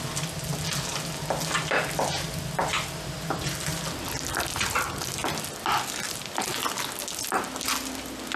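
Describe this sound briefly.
Wire whisk stirring batter in a glass bowl.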